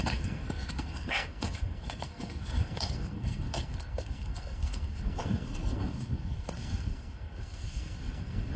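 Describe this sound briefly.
Friesian horses shifting about on a wet concrete yard.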